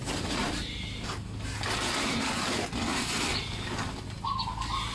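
A bird's short, wavering call near the end, over a steady low hum, with a louder burst of rustling noise about two seconds in.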